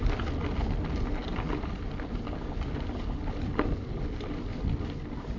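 Wind and road noise from a moving bicycle: a steady rumble with scattered small rattles and clicks, one sharper click about three and a half seconds in.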